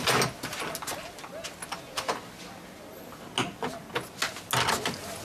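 Interior door sounds: a sharp thud about half a second in, then a quiet stretch and a few soft clicks near the end.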